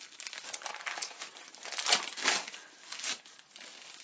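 Newspaper wrapping being crumpled and pulled off a book parcel by hand: a run of irregular paper crinkles and rustles, loudest about two to two and a half seconds in.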